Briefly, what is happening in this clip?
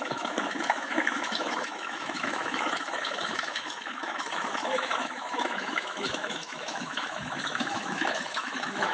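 Steady gushing and splashing of water: a stream of rain runoff pouring from above into a flooded street's standing water.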